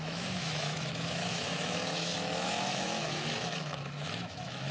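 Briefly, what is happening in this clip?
Several demolition derby cars' engines revving hard over dense engine noise, the pitch climbing and falling again and again as the drivers accelerate and back off.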